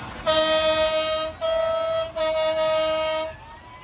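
A loud vehicle horn sounding three steady, single-pitched blasts in quick succession, the first and last about a second long and a shorter one between.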